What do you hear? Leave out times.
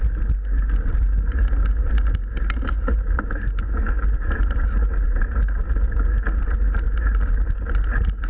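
Mountain bike climbing a gravel track: a steady low rumble of wind and riding vibration on the camera's microphone, with scattered clicks and crunches from the tyres and bike on loose gravel.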